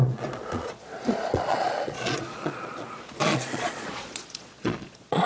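Plywood panel being handled against a wooden cabinet: a series of wooden knocks and short scrapes, with the longest scrapes around the middle and near the end.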